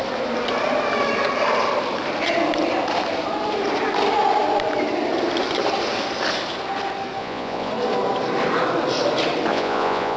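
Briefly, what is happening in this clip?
Indistinct voices talking in the background, with scattered clicks and knocks.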